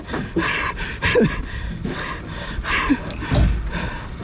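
A man panting and grunting with effort as he strains on a heavy rod against a big hooked bluefin tuna, over a steady hiss of wind and sea.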